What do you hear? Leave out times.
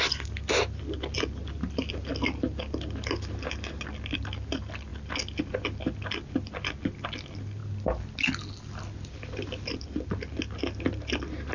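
Close-miked chewing of mango cream cake: soft, wet mouth sounds with many small clicks and smacks.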